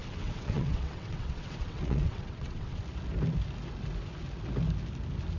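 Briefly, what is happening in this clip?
Heavy rain pattering on a car's windscreen and body, heard from inside the moving car.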